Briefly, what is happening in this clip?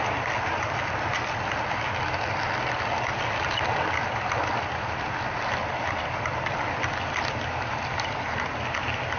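Model train freight cars rolling past on the track: a steady rolling noise with scattered sharp clicks from the wheels on the rails, over a low steady hum.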